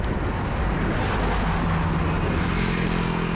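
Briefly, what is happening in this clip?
Wind rushing over a bike-mounted camera's microphone while riding on a road. A car passes in the oncoming lane.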